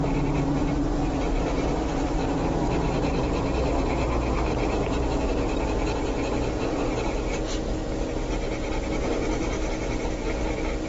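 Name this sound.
coloured pencil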